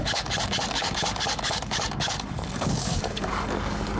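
Airsoft electric gun (AEG) firing rapid single shots, about five a second, which stop about two and a half seconds in.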